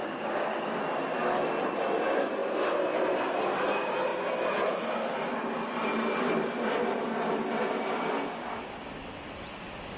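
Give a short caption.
Jet engines of an Airbus A320-family airliner at climb power just after takeoff, passing overhead as a loud, dense rush with a thin high whine that slowly falls in pitch.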